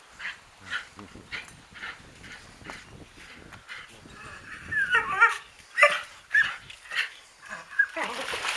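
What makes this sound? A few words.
dog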